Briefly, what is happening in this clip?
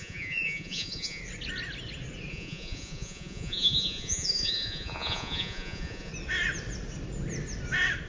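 Birdsong ambience: several birds chirping and whistling over a low steady rumble.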